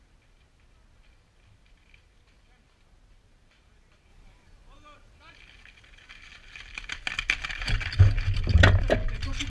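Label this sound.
fire pump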